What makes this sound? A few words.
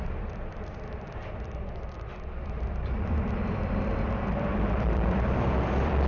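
bus engine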